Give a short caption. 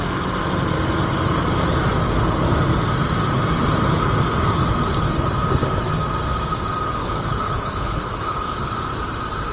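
Motorcycle engine running on the move, with wind and road noise.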